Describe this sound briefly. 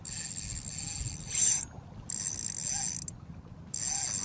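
Spinning reel's drag buzzing out line in four bursts.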